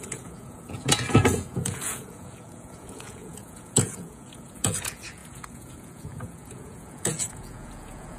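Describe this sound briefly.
Water at a rolling boil in a stainless steel pot of blanching green onions, with clacks of cooking utensils against the pot as the greens are turned.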